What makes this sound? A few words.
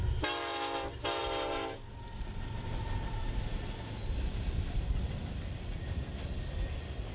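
train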